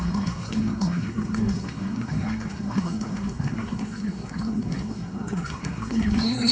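Water lapping and dripping in small splashes over a steady low hum. A bird squawks briefly near the end.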